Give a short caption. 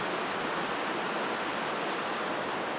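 Steady rush of a river flowing over stones, an even hiss of running water.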